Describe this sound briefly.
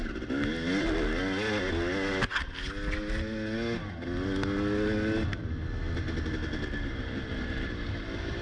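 Off-road racing motorcycle engine revving up and down as the throttle is worked over and over.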